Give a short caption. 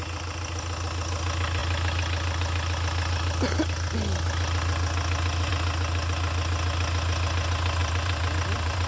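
A Kia Sorento's 2.5-litre four-cylinder common-rail turbodiesel idling steadily, with an even diesel pulse. It has only just been started for the first time after being fitted as a used replacement engine.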